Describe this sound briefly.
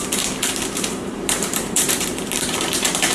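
Small plastic seasoning sachet crinkling and crackling as it is torn open and shaken out over the pot, an irregular run of quick crackles.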